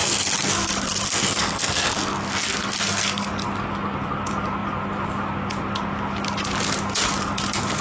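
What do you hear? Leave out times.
Clear plastic packaging crinkling and fabric rustling as unstitched suits are pulled out of their packets and unfolded by hand.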